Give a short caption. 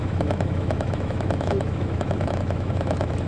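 Detroit Diesel Series 60 diesel engine of a 2002 MCI D4000 coach, heard from inside at the rear of the bus while under way: a steady low drone with rattling and clatter from the cabin.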